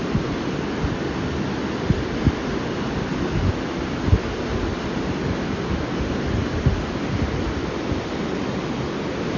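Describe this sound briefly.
Steady rush of the Tambre River's water pouring over a weir.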